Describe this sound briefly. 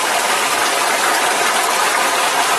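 A small waterfall splashing steadily into a shallow creek pool. The sound is a light, even patter of falling water, with little low rumble.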